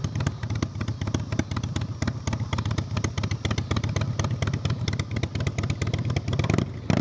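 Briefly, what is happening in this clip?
Custom Harley-Davidson Softail chopper's V-twin engine idling with a rapid, even pulse.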